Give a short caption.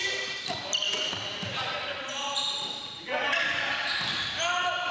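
Basketball dribbled and bounced on a hardwood gym floor during a pickup-style game, among players' indistinct voices, all echoing in the gym hall.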